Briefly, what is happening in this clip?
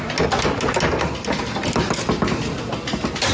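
Foosball table in play: the ball knocking off the plastic men and the table's walls, and the steel rods clacking as they are slid and spun.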